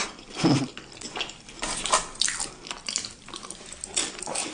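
Close-miked chewing of sticky chocolate-coated snacks, full of wet mouth clicks and smacks, with a short closed-mouth hum under a second in.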